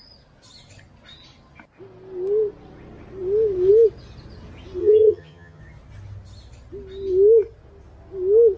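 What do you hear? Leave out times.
Punai walik (fruit dove) lure call.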